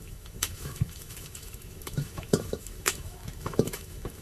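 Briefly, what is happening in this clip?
Strings of dried persimmons knocking and rustling against an enamel basin as they are handled.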